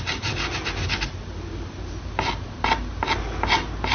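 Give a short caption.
Pastel stick rubbed across rough watercolour paper in quick back-and-forth strokes.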